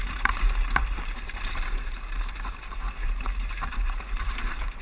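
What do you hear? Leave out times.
Mountain bike running fast down a loose rocky trail: tyres crunching over gravel and stones, with many small clicks and knocks from the bike, under a steady low wind rumble on the helmet-mounted camera's microphone.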